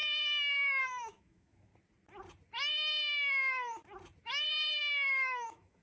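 Silver tabby cat meowing loudly: three long, drawn-out meows with short pauses between them, each dipping in pitch as it ends.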